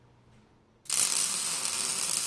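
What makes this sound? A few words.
welder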